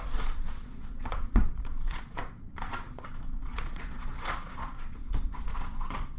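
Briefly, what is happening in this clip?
Upper Deck hockey card packs being torn open.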